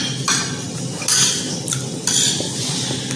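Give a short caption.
Spoon and fork scraping and clinking against a plate as rice is scooped up: a handful of short, irregular strokes.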